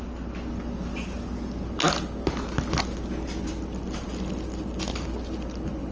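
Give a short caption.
Eating-table handling sounds: a few sharp clicks and knocks.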